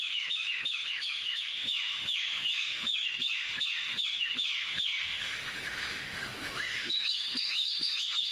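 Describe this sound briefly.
Barred rail calling: a continuous, rapid series of loud, harsh, high squawking notes.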